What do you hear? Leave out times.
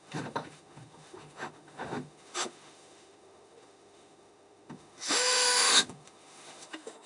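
Cordless drill-driver driving screws through a spring door hinge into a wooden door.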